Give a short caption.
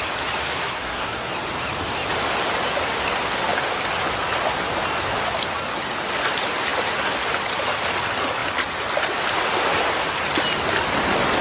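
Pot of water boiling on the stove: a steady bubbling hiss.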